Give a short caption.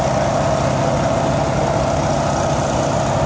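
Fire engine's diesel engine running steadily, driving its water pump, with a steady whine over it.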